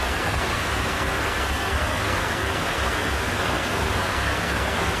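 Steady even hiss with a low hum underneath: room tone and microphone noise.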